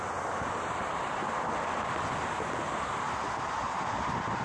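Steady rushing roar of a distant Boeing 737-800's CFM56 jet engines as the airliner descends on approach to land.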